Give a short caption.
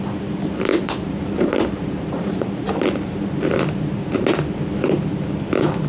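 Dry baked clay being bitten and chewed close to the microphone.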